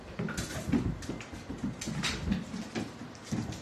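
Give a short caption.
A cat pouncing at a door: a series of irregular knocks and thumps as its paws strike the door and it lands on a hardwood floor.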